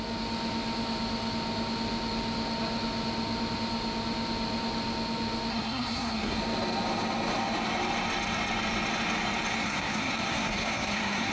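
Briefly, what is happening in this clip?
Friction stir welding machine running steadily, its spindle turning the tool as it stirs along the butt joint of aluminium plates.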